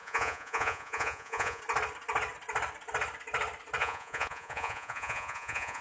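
Tractor engine chugging in a regular beat, about two and a half pulses a second, then settling into a steadier, more even run about five seconds in.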